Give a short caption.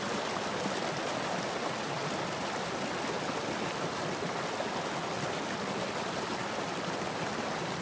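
A rushing mountain creek.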